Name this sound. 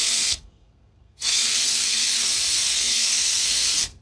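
paint sprayer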